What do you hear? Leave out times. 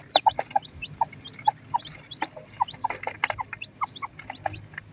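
Two-day-old native chicken chicks peeping: many short, high chirps in quick succession, several falling in pitch, with a few lower, softer notes mixed in.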